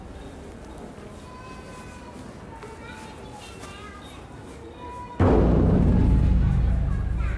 Soundscapes > Urban
Hie Shrine,Shichi-Go-San,Tsuri Taiko (RAW)
Late November of 2024, the visit of Hie Shrine in Tokyo. It's a great time cuz I saw the shrine hold the Shichi-go-san and a Japanese wedding at the same time. The recording carried a lot children sound : ) It's noisy but HAPPY.
japan, drum, ambiance, traditional, shrine, asia, background-sound, field-recording, ambience, soundscape, temple, background, cityscape, ambient, oriental, cinematic, tokyo, taiko